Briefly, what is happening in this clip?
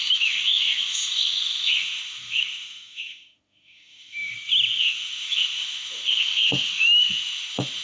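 Nature ambience of many small creatures chirping and trilling in a dense, continuous chorus of short, high calls.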